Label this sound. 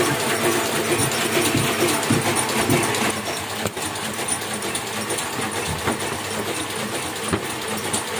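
printing press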